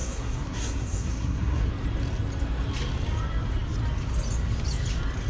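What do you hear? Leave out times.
Metal shopping cart rolling along a concrete store floor: a steady low rumble from the wheels with light rattling clicks from the basket.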